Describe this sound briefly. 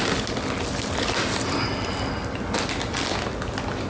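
Crunchy potato chips being chewed: a few scattered sharp crunches and crackles.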